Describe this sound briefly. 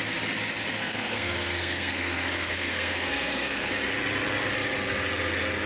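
Pressure washer spraying a high-pressure water jet against a boat's hull, a steady hiss over a low engine hum.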